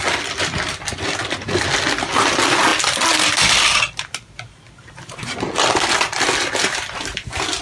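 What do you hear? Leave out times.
Plastic bags and paper crinkling and rustling as hands rummage inside a cardboard loot llama piñata.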